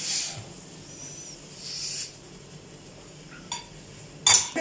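Metal serving utensil clicking against a plate as sandwich filling is scooped into bread rolls. There is one short click a little before four seconds and a louder cluster of clicks just before the end, over soft rustling and a low hum.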